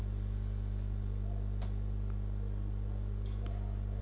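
Steady low electrical hum with a stack of overtones, mains hum picked up in the recording, with a few faint clicks scattered through it.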